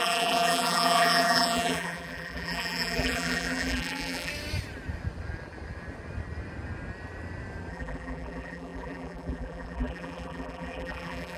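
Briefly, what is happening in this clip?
Traxxas Revo 3.3 nitro engine screaming at high revs as the truck runs past.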